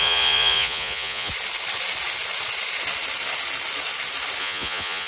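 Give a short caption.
Milwaukee M12 Fuel 3453 impact driver running on its third mode with an impact-rated step drill bit, cutting through 4 mm steel channel. It starts with a short whine.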